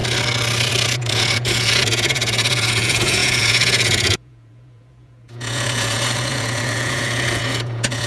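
Wood lathe cutting a spinning wood blank with a turning tool: a steady scraping hiss of wood being shaved over the lathe motor's low hum. The cutting drops away for about a second midway, resumes, and cuts off abruptly near the end.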